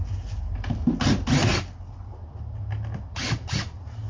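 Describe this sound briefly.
Cordless drill-driver backing screws out of the base of a wooden shipping crate, running in several short bursts.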